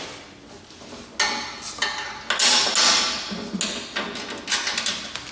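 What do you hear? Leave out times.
Screws, washers and nuts clicking and clattering against the sheet-metal cabinet of a bulk candy vending machine as its head is bolted to the spill tray from below.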